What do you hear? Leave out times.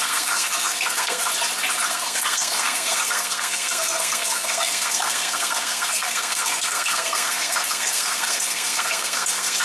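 Aquarium water trickling and dripping steadily.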